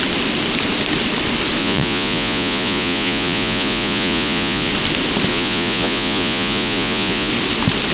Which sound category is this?
Soundscapes > Nature